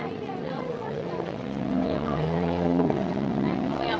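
A car driving slowly past, its engine hum stepping up in pitch as it pulls away, with faint voices of passers-by.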